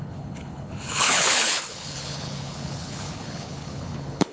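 A warning rocket goes off with a loud hissing whoosh about a second in, followed some three seconds later by a single sharp bang: the firing warning before a demolition blast. A steady low hum runs beneath.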